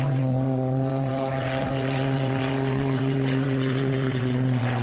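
Extra 330 aerobatic plane flying overhead, its piston engine and propeller running with a steady, even note.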